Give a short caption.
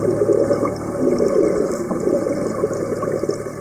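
Scuba diver's exhaled air bubbles gurgling and crackling underwater.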